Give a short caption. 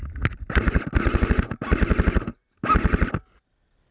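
Airsoft electric guns firing on full auto.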